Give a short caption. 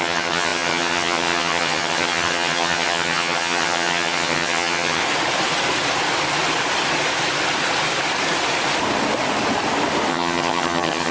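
Loud, steady rush of stream water.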